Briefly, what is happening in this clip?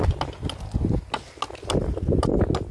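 Concrete blocks and mortar being worked by hand on a block wall: irregular scraping and knocking, with louder spells of handling scattered through, and some low talk.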